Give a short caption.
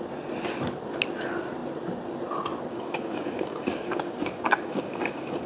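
Close-miked chewing: a person eating with her mouth closed, with soft wet mouth clicks and smacks scattered throughout.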